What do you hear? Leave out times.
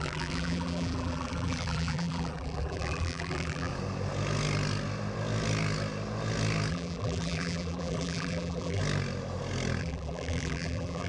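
Quad bike engine revving up and down as the ATV spins on ice, its pitch rising and falling.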